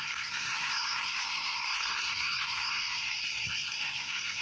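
Mercedes-Benz OH 1626 coach driving slowly past and pulling away, its engine and tyres giving a steady, even noise.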